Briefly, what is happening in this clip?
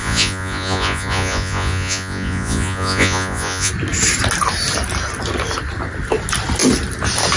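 Close-miked mukbang eating sounds: wet chewing and lip-smacking as rice and chicken gizzard are eaten by hand, with scattered small clicks.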